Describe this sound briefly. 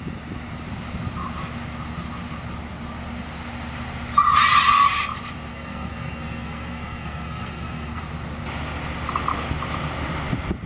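Diesel engine of railway track-work equipment running steadily.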